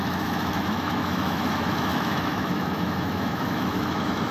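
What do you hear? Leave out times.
Engine of a small rice combine harvester running steadily as the machine cuts through standing rice, getting louder as it comes closer.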